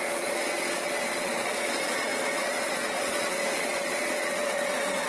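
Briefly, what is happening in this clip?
ZeroG floating vacuum running with its motorized power head pushed back and forth over carpet.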